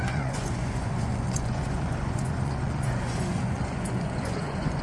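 Boat motor running steadily: a low, even hum.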